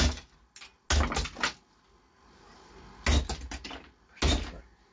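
Hammer blows smashing the plastic housing of a small fan motor. Four sharp strikes, the second followed by two lighter knocks.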